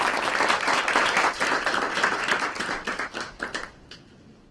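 Audience applauding: dense clapping from many hands that thins to a few last claps and stops about four seconds in.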